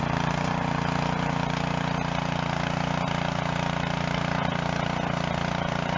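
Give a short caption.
A small engine running steadily.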